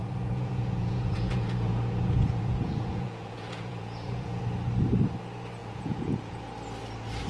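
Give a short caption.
A machine engine running steadily at low speed, with a few dull thumps.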